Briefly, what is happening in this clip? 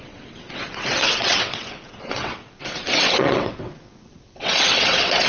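Rustling and crinkling handling noise in three bursts.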